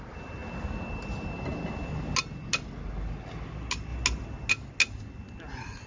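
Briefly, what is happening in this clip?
A multimeter's continuity tester holding a steady high tone, the sign that the tamper switch contacts are closed.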